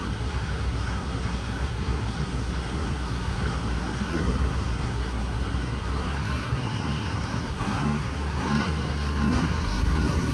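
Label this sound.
truck engine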